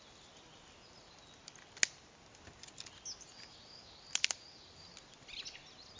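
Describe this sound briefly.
Small wood fire in an iron fire bowl catching from a tinder bundle.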